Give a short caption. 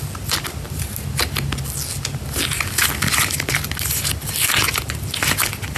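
Hands working soft slime out of a plastic popsicle-shaped tub and squeezing it.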